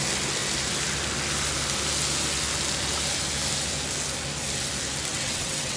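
Diced bacon and onions sizzling steadily in a hot cast iron skillet, a constant rain-like crackle, over a steady low engine hum.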